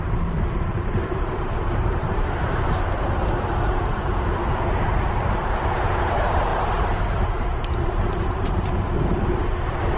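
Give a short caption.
Steady rumble of riding a bicycle along a busy road, with wind on the handlebar-mounted action camera's microphone and a faint steady hum.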